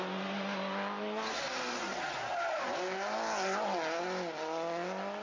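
Subaru Impreza WRC rally car's turbocharged flat-four engine revving hard. The revs drop and climb again and again through gear changes and lifts. The sound changes abruptly about a second in.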